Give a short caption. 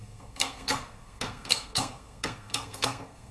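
Shop press working the ram down onto a Harley Twin Cam crankcase half to press the main bearing out.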